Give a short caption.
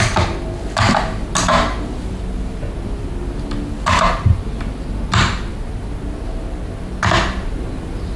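Mechanical keyboard-style key switches on a SOAIY SH39 soundbar being pressed one at a time.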